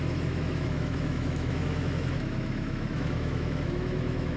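Tractor engine running steadily under way, carrying two bulk fertiliser bags on the front loader; the low engine note shifts down about two and a half seconds in.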